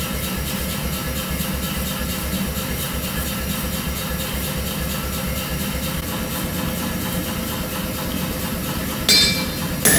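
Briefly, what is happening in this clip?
Hand hammer striking a hot 1075/15N20 Damascus steel billet on the anvil.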